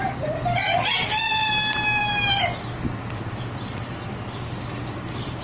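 A rooster crowing once, about half a second in: a rising start, then a long held note that cuts off about two and a half seconds in.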